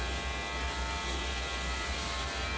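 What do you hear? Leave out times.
Electric hair clipper buzzing steadily at the client's head.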